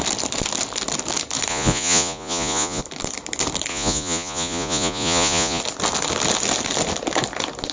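Clear plastic kit bagging crinkling and rustling as model-kit sprues are handled, with many light clicks and knocks scattered through it.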